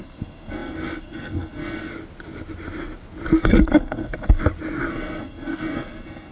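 Water sloshing and splashing around a carp held in the shallows for release, with one loud splash about three and a half seconds in.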